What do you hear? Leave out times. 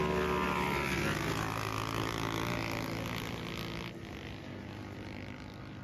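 Engines of a side-by-side UTV and an ATV at full throttle racing past.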